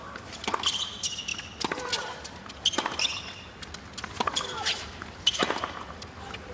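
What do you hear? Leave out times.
Tennis rally on a hard court.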